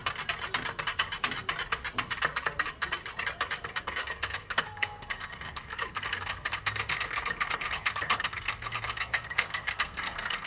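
A wire whisk beating rapidly against a ceramic bowl, mixing yogurt and powdered milk into warm milk, in quick, even strokes. The strokes stop suddenly near the end.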